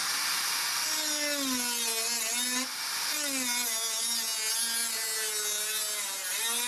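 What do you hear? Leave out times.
Corded electric angle grinder cutting into the steel front fender at the wheel arch. Its motor whine sags and recovers in pitch as the disc bites under load.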